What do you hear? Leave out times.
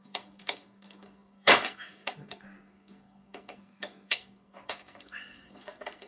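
Needle-nose pliers clicking and scraping against the wire retention clips of a Dell T5500 motherboard's chipset heatsink as the clips are unhooked from their holders: a run of irregular sharp clicks.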